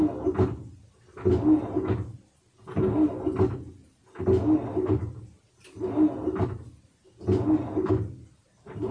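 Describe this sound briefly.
Samsung washing machine mid-wash.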